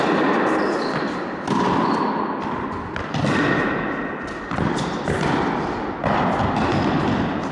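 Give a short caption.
Tennis ball struck by rackets and bouncing during rallies on an indoor court, each hit ringing out with a long echo through the large hall.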